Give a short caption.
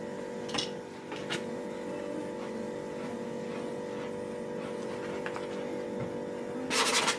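Palette knife working oil paint on a canvas.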